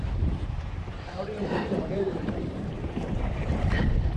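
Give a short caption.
Wind rumbling on the microphone, with sea water washing against jetty rocks underneath.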